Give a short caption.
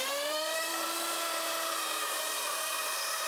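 Hand-held electric router running at full speed, cutting a pipe channel in XPS foam insulation board.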